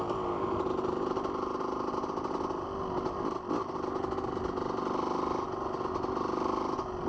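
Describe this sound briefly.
Dirt bike engine running as the bike is ridden, its pitch rising and falling with the throttle.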